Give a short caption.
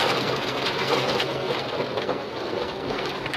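Inside a Subaru Impreza rally car at speed on gravel: a steady hiss of gravel spraying and pattering against the underside and wheel arches, with scattered sharp stone clicks, over the engine running at steady revs.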